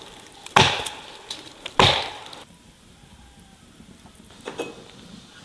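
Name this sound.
seasoning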